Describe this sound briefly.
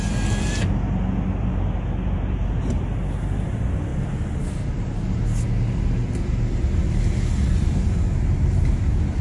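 Car running at low speed, heard from inside the cabin as a steady low engine-and-road rumble.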